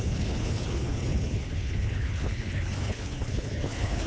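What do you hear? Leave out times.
Triumph Tiger 900 Rally Pro's inline three-cylinder engine under way on sand, its pitch climbing under throttle and dropping at each gear change, several times over. A heavy wind rumble on the helmet-mounted microphone runs underneath.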